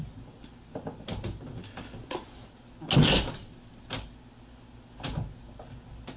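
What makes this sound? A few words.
plastic snapping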